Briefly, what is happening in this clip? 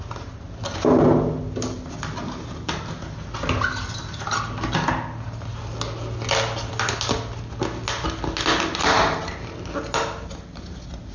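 Foam-board puzzle pieces being pressed out of their printed sheets by hand: irregular sharp snaps and clicks, with the boards scraping and rustling in between.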